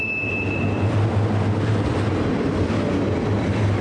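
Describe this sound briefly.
Freight train of autorack cars rolling past close by: a steady rumble of steel wheels on rail.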